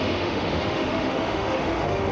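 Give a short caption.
Steady engine and road rumble inside a city transit bus as it slows to a stop, recorded by its onboard surveillance microphone.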